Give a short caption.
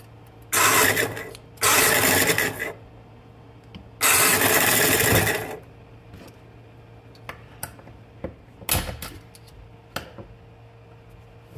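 Metal scraping as a small DC motor's housing is worked apart with hand tools.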